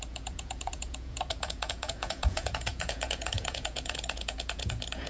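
Quick, irregular clicking of the plastic buttons on a small corded handheld device pressed with the thumbs. The clicks come faster and closer together from about one and a half seconds in.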